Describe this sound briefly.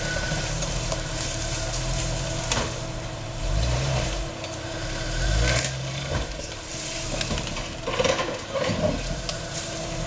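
Jeep Cherokee XJ's 4.0 L straight-six engine running at low revs while rock crawling, with several blips of throttle that rise and fall in pitch. Now and then there are sharp knocks.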